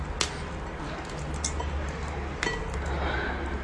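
Soy-marinated raw crab being pried apart by hand: three short, sharp shell cracks about a second apart, over a low steady hum.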